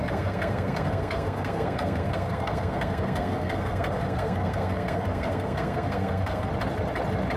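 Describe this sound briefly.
Sabb Model G single-cylinder marine diesel running steadily at about 360 rpm with an even, knocking beat.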